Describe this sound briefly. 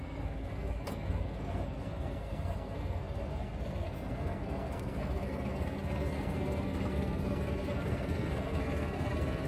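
Boat engine idling steadily, an even low hum with no change in speed.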